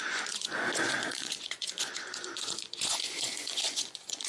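Small clear plastic packaging bag crinkling and rustling as it is handled and opened, with irregular sharp crackles, the loudest about three seconds in.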